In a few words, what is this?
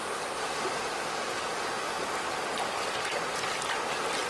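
rushing noise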